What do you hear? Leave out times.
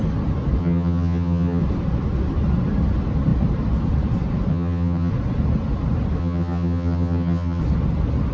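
Steady low rumble of a Tze-Chiang express train in motion, heard from inside the passenger car.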